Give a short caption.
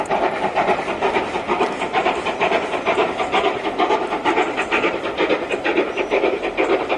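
Great Western pannier tank steam locomotive running non-stop through the station.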